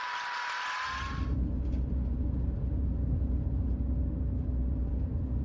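Van driving along the road, heard from inside the cab. A hiss with a steady whine over the first second or so gives way to a loud, steady low road rumble.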